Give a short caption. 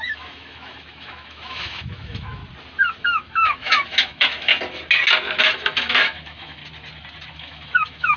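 Young puppy crying.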